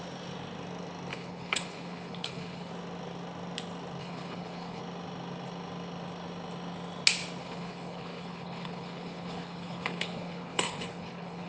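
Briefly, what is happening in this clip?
Hands arranging flower stems in a pot: a handful of short sharp clicks and taps, scattered and some in quick pairs, over a steady low hum.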